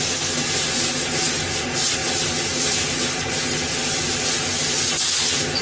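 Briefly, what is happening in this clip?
Steady hum and hiss of pans simmering on a gas stove.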